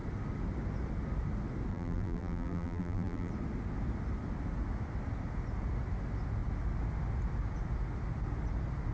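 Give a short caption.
Steady low rumble of distant city traffic, with a few faint, brief high chirps.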